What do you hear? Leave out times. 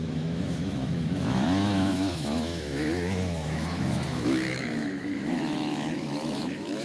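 Several enduro dirt bikes climbing a dirt hill, their engines revving up and down in overlapping pitches as the riders work the throttle and pass close by.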